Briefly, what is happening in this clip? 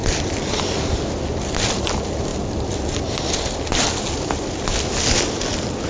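Fine dead conifer twigs snapped off by hand, several sharp snaps spread through a faint rustle of needles and branches being handled.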